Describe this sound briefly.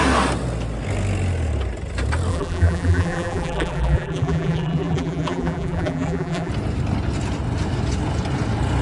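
Diesel engines running steadily, in three stretches split by sudden cuts. First the JCB 3DX backhoe loader and tractors run at the loading spot.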